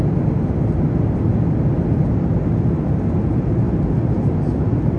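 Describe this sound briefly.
Steady low cabin rumble of a Boeing 737 MAX 9 airliner.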